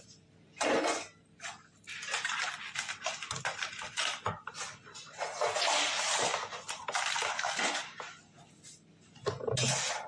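A plate set down on a countertop with a light tap, then deep-fried bhature handled and laid on it: irregular soft rustling and a few sharp little taps.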